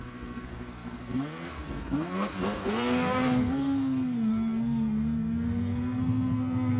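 Snowmobile engine revving hard, its pitch rising and dipping about one and a half seconds in, then held at a steady high pitch at wide throttle as the sled skims across open water. A burst of water spray hisses under it around two and a half to three and a half seconds in.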